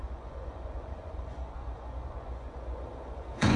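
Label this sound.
golf club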